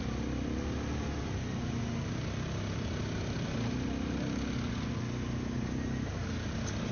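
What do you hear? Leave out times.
ATV engine running as the quad is ridden. The engine pitch rises and falls several times as the throttle is opened and eased off.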